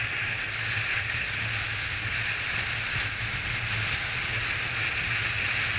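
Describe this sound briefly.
Kawasaki ZZR 1400 inline-four running at a steady cruise, heard under a constant rush of riding wind over the camera's microphone, with no revving or gear changes.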